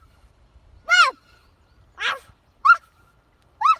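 A dog barking five times, about once a second, each bark short and arching up then down in pitch.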